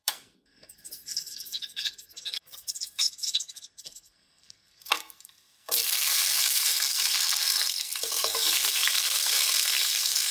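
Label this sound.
chopping and frying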